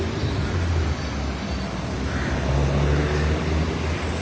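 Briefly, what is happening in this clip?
Street traffic at an intersection: car and SUV engines running and tyres on asphalt as vehicles pass and turn, swelling and fading, with a few brief high hisses.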